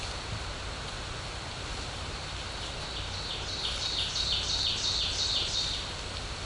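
A songbird singing a run of quickly repeated high two-part notes, about three a second, growing louder over about three seconds and then stopping. The trail camera's steady hiss and low hum run underneath.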